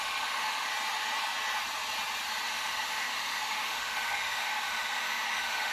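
Electric heat gun running steadily, blowing hot air onto adhesive-lined heat-shrink tubing to shrink it over a crimped wire connection. It makes an even fan rush with a thin steady whine.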